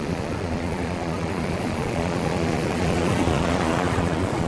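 Ocean surf washing and fizzing in the shallows, with a wave's rush swelling louder about three seconds in.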